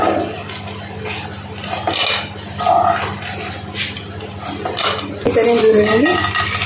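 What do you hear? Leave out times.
Spatula knocking and scraping in a nonstick frying pan while pieces of edible gum (gond) are tipped into warm ghee and stirred.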